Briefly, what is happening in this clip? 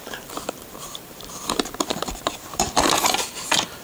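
Hands handling a model locomotive's hard plastic display base and packaging: irregular clicks, taps and short scrapes.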